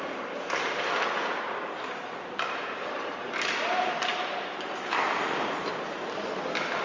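Ice hockey play: skate blades scraping the ice in repeated bursts, with sharp clacks of sticks and puck and thuds against the boards.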